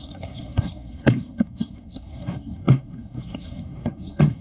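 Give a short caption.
Wet pita bread dough kneaded by the slap-and-fold method in a plastic tub.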